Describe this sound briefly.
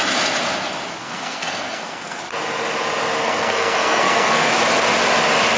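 Diesel engines of heavily loaded Hino three-axle trucks pulling up an uphill bend one after another.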